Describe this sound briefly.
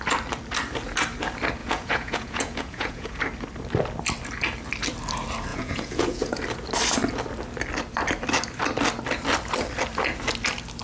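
A person chewing and eating, a steady, irregular run of quick mouth clicks and smacks with no talking.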